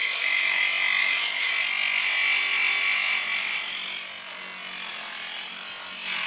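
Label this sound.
power tool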